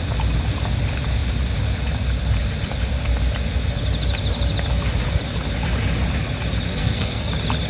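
Steady low wind rumble on the microphone, with a dog chewing soft cooked azuki beans and a few sharp clicks of its mouth.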